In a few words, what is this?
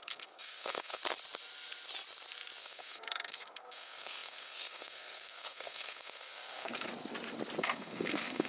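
angle grinder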